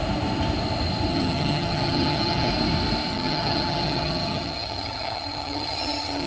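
Freight train's car-carrier wagons and brake van rolling slowly past close by: rumble of wheels on the rails under a steady whine, the rumble easing about four and a half seconds in.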